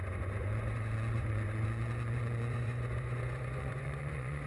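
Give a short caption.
Austin Seven race car's small four-cylinder side-valve engine running hard at racing speed, heard close from the car's body. The engine note dips and climbs back several times, with a steady rush of noise over it.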